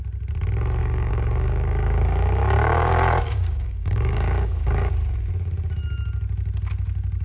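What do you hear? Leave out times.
Quad ATV engine revving hard in repeated bursts as it struggles through deep snow with its wheels spinning.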